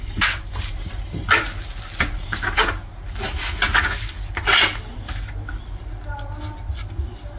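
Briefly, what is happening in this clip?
A chef's knife cutting raw meat off the bone and into chunks: irregular taps and scrapes of the blade against a plastic cutting board, with a steady low hum underneath.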